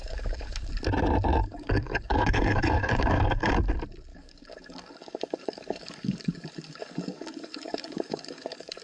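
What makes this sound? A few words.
water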